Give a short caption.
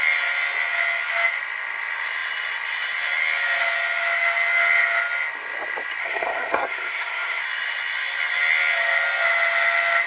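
Hand scraper cutting the inside of a 13-inch Fijian mahogany bowl spinning on a wood lathe: a continuous hissing scrape over a steady high tone, broken by a few short pauses.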